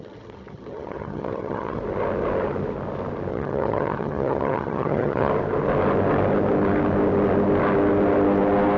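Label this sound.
aircraft engine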